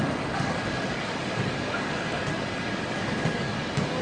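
Steady ambient noise of an open-air football stadium during the pre-match warm-up: an even wash of sound with no distinct kicks or voices standing out.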